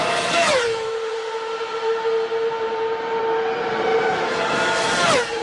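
Ferrari Formula One cars flat out on the straight: a high-revving engine scream that drops sharply in pitch as a car passes, about half a second in. Two more cars go by near the end, each swooping down in pitch, with a steady high engine tone from the track in between.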